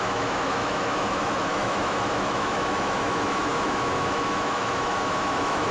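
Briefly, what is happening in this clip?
Steady, loud jet-engine and airflow noise heard inside a jet aircraft's cockpit in flight.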